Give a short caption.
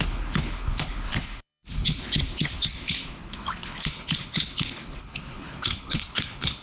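Knife work on a barracuda.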